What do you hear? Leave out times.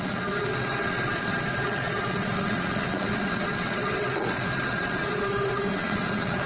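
Avid CNC router's spindle running at steady speed while a small straight bit mills a pocket into a wooden block: a constant motor whine over the hiss of the cut, with small shifts in tone as the bit changes direction.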